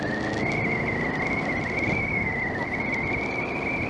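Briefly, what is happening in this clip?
Adventure motorcycle engine running on a dirt track, its pitch climbing as it pulls up through the revs several times.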